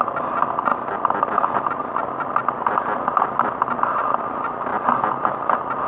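A handbike rolling along an asphalt road, rattling and clicking irregularly over a steady rush of tyre and air noise, with a few louder knocks about halfway through.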